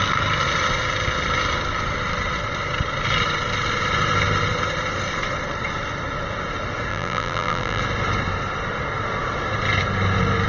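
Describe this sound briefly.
Tractor engine and rear-mounted forestry mulcher running steadily, the spinning rotor whining as it grinds brush, with a few sharp knocks scattered through as it strikes wood.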